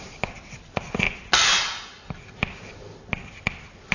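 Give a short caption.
Chalk writing on a blackboard: a string of sharp, irregular taps as the chalk strikes the board.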